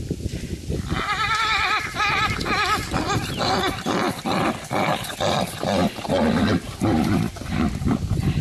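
Horse whinnying: a long neigh with a quavering pitch starting about half a second in, followed by a run of shorter calls.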